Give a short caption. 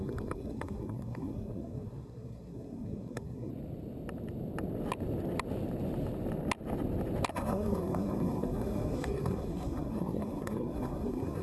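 ATV engine running and the machine driving through deep snow, a steady low rumble picked up by a camera mounted on the vehicle, with a few sharp knocks as it jolts.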